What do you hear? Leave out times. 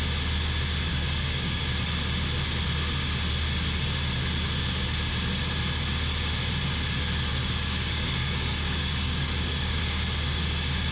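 Engine and propeller of a SportCruiser light aircraft running steadily in flight: a loud, even drone with a strong low hum and a stack of steady higher tones, unchanging throughout.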